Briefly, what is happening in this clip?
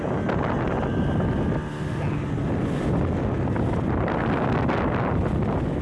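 Tow speedboat's engine running steadily at speed, with wind buffeting the microphone and the rush of water.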